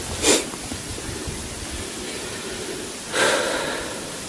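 A man breathing out heavily, twice: a short breath about half a second in and a longer one a little after three seconds.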